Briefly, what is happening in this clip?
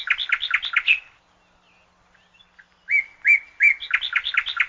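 Songbirds singing.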